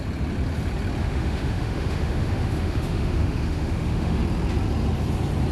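Mercedes-Benz coach's diesel engine running steadily at low revs as the bus creeps up a ferry's loading ramp.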